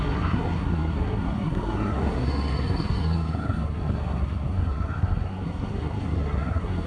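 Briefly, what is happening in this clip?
Steady road and traffic noise heard from a moving bicycle, dominated by a heavy low rumble of wind and tyres on the action camera's microphone.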